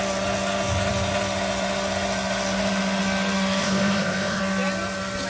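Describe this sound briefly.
Electric countertop blender running steadily as it blends a fruit drink.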